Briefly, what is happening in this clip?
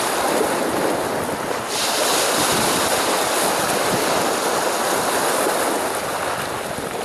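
Sea surf.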